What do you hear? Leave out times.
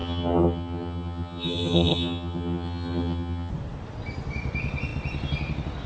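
Street traffic around a moving car.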